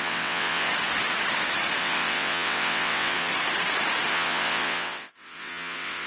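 Small waterfall running down a rocky bank: a steady rush of splashing water. It cuts off sharply near the end, leaving a fainter steady hiss.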